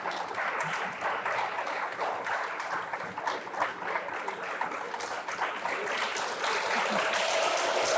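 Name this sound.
applause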